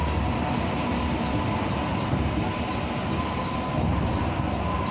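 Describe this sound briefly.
Steady cabin drone of a coach cruising at highway speed: engine and tyre rumble with a faint steady whine that drifts slightly in pitch.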